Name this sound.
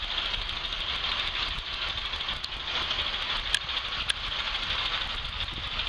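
bus engine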